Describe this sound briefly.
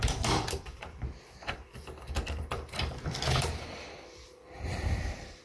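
A door being opened: the knob turning and the latch clicking, with a string of small clicks and knocks.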